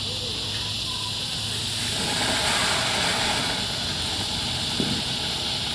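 Ground fountain firework burning: its fuse sputters, then it sprays sparks with a steady hiss that grows louder about one and a half seconds in.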